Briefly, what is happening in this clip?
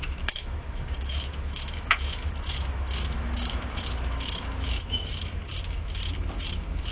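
A hand ratchet wrench clicking in quick, even runs as bolts are turned on the output housing of a ZF truck transmission.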